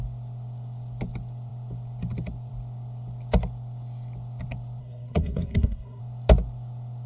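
Computer keyboard keystrokes and mouse clicks, a few isolated sharp clicks and two short runs of key taps, over a steady low hum.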